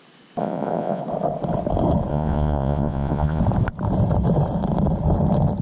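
Creek water rushing and gurgling as heard by a submerged camera: a muffled rumble that starts suddenly under half a second in, with scattered clicks and knocks as the streambed silt is stirred up.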